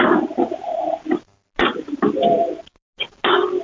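Chalk tapping and scraping on a chalkboard during writing, in short clicks, with a low cooing call running under it.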